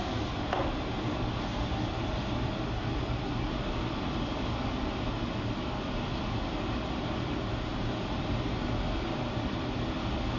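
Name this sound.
noodle dough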